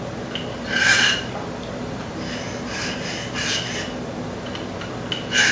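Ceramic sharpening rod scraping across the teeth of a Victorinox Swiss Army knife saw blade in short passes, alternating sides tooth by tooth, to bring back the edge of the dulled teeth. The strongest stroke comes about a second in, with lighter ones after and a pair near the end.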